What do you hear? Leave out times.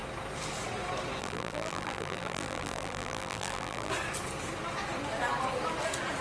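Coach bus diesel engine idling steadily, with indistinct voices talking in the background.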